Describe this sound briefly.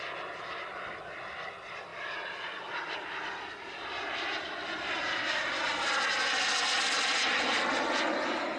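Turbine engine of a scale model F-104 Starfighter RC jet flying past.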